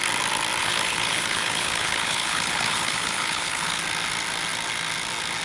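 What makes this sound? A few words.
impact driver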